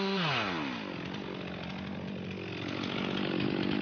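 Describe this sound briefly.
Stihl MS 362 C two-stroke chainsaw revved from idle to full throttle in two bursts.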